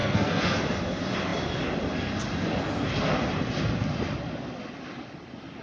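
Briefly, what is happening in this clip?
Southwest Airlines Boeing 737's twin jet engines at takeoff power on the takeoff roll.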